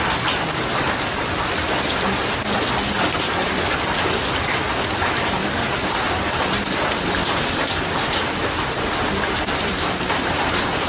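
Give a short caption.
Steady rain falling on a surface: a constant hiss with many small, sharp drop ticks scattered through it.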